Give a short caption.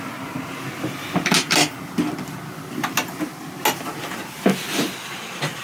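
Clicks and knocks of motorhome cupboard doors and their push-button catches being worked.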